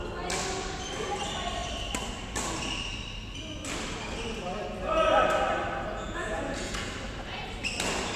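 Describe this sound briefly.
Badminton being played in a large gym: sharp racket strikes on the shuttlecock at irregular intervals, with people talking around the courts throughout.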